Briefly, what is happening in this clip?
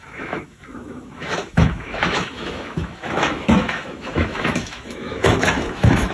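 Footsteps crunching and scuffing over loose rock rubble in a mine tunnel.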